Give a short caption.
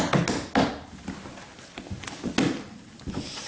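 Hands and knees knocking and thumping on a hardwood floor as a person crawls close to the microphone.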